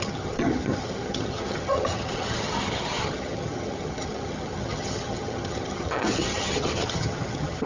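Bench handling sounds: a few sharp clicks from a plastic squeeze bottle, then a gauze pad wiping across an aluminium beam with short dry rubbing swishes, the longest about six seconds in, followed by a few soft knocks.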